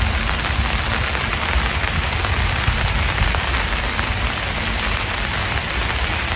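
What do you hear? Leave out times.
Steady rain falling on surfaces, with scattered sharp drop ticks over a constant low rumble.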